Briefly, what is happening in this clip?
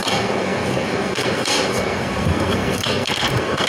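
Hard pieces of butter-roasted edible clay (nakumatt) clicking and clinking against each other and the plate as they are handled, about ten sharp clicks at irregular spacing. The hard clinking shows how hard and crisp the roasted clay pieces are.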